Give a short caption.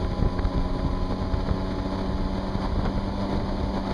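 Yamaha WaveRunner personal watercraft running at speed: a steady engine drone over the rush of water and spray from its jet wake.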